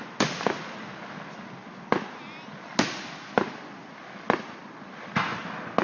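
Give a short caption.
Aerial fireworks shells bursting in the sky.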